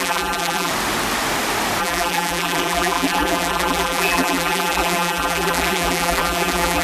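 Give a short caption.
Waterfall cascading down a rock face: a steady, even rush of falling and splashing water, strongest in the hiss range.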